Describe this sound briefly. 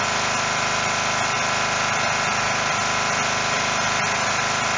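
Pressure washer running steadily while its wand sprays, a constant machine hum with spray hiss.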